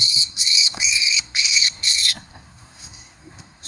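A bird of prey calling in a quick series of loud, high calls, about five in the first two seconds, with two fainter calls near the end.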